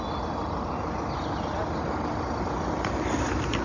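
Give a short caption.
Outdoor background noise with a steady low rumble and scattered light clicks and taps.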